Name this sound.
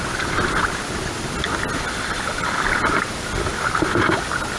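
water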